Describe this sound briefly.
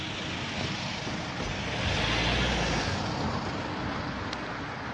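A minivan driving past.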